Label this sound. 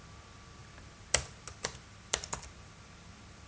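keyboard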